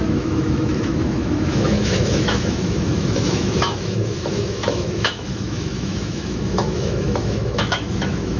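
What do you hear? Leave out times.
Stir-frying in a steel wok over a high gas flame: food sizzling while a metal ladle scrapes and knocks against the wok at irregular intervals, over a steady low rumble.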